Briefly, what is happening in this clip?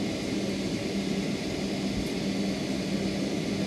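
Cabin noise of a Boeing 757-300 airliner taxiing after landing: the jet engines at low power give a steady rush with a steady low hum.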